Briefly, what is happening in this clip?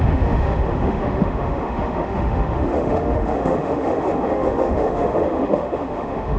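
MLW diesel locomotive CP 1557, with its Alco-design engine, working under load as it hauls a passenger train. It is heard together with wheels clicking over rail joints and the rumble of the coaches.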